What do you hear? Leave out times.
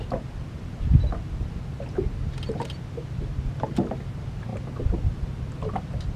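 Small waves slapping and lapping against the hull of an aluminium fishing boat, with scattered light knocks and a steady low hum underneath. Wind buffets the microphone in a few low thumps.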